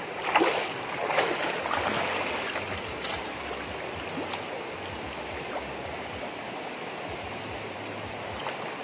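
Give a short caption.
Shallow rocky stream running steadily, with a few louder splashes as a person wades in it and works the water with his hands.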